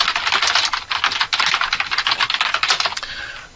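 Fast typing on a computer keyboard: a quick, dense run of key clicks that stops about three seconds in.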